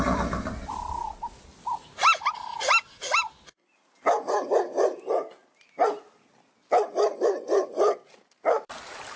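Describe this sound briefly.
A run of different animal calls edited one after another.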